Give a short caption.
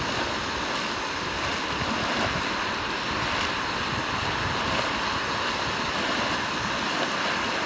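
Steady hiss of steam venting from a boiling mud pot and fumaroles, with uneven gusts of wind buffeting the microphone.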